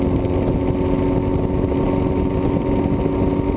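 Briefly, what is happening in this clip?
Honda CB1100's air-cooled inline-four engine running as the motorcycle is ridden along the road.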